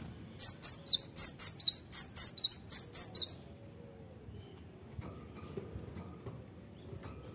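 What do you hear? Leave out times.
Cinereous tit singing.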